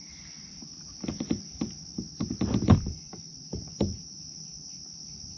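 Steady high chirring of a night insect chorus, with a run of irregular knocks and thumps in the middle from handling a caught traíra (wolf fish) as it moves its tail in the angler's hands.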